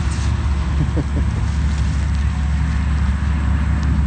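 Steady low rumble of highway traffic.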